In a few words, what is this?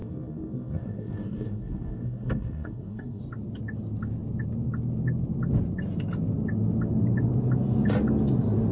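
car interior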